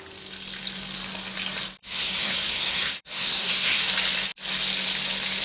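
Salted Spanish mackerel pieces sizzling as they shallow-fry in hot oil in a wok, a steady crackling hiss. It cuts out briefly three times.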